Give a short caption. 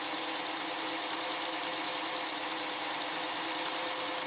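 Singer 401G Slant-O-Matic sewing machine running, its electric motor and gear drive turning the pattern cam stack.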